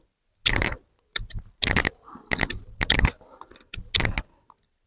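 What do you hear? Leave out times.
J&V bushcraft knife blade cutting into a wooden stick in about a dozen short, separate strokes.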